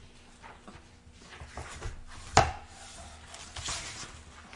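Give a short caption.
Pages of a book being turned close to the microphone: several separate paper rustles.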